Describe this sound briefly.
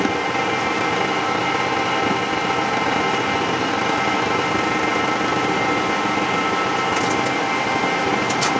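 Metal lathe running with its cutting tool turning down a weld-built-up steel stub axle, machining the worn bearing seat back to the bearing-fit size. A steady machine whir with several steady whining tones over it.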